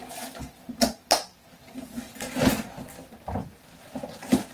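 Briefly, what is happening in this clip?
Handling noise of a large handbag being put on the shoulder and opened: scattered light clicks and taps, with soft rustling from the bag and its strap between them.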